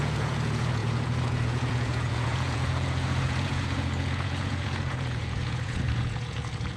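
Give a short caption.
Jeep Cherokee (XJ) 4x4 engines labouring and revving under load as the vehicles climb steep, muddy off-road slopes, with the engine note rising and falling with the throttle.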